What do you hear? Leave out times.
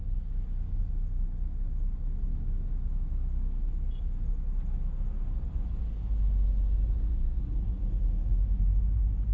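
Steady low rumble of a car's engine and road noise heard inside the cabin.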